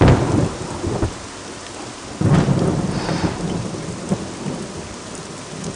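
Thunder rumbling twice over steady rain: a sudden crack-and-rumble just after the start that dies away within a second or so, then a longer rumble starting about two seconds in.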